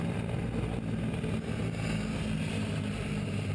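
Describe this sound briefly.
Medical helicopter running on the ground, its rotor and turbine a steady drone.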